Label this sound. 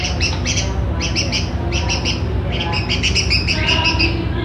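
bulbul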